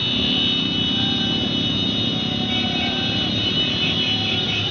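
Many motorcycle engines running together in a close pack, a steady drone with a steady high-pitched whine over it.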